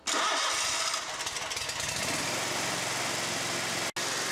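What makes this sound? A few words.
lawn mower engine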